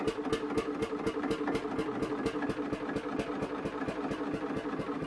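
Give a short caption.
Vintage stationary diesel engine with large flywheels running.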